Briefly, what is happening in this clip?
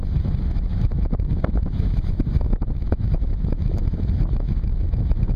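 A steady low rumble of wind buffeting the microphone, mixed with engine and water noise from the lake freighter passing close alongside.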